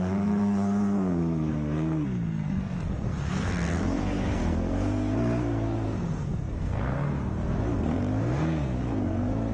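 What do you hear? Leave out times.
Motocross bike engine at race pace, heard from on the bike, revving hard and dropping back again and again as the rider accelerates out of corners and shifts gears over rough dirt.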